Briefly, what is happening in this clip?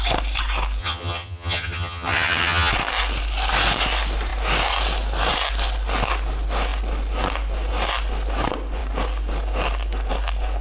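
Crunching and chewing of frosted sweet ice blocks, bitten and crushed between the teeth close to the microphone. Crisp cracks come one after another throughout.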